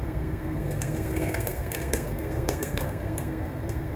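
Thick blended green chutney pouring from a blender jar into a glass bowl, heard as a faint run of small quick clicks and splats from about a second in.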